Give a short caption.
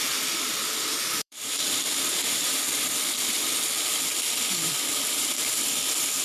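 Chicken sizzling on a ridged grill pan over a portable gas stove.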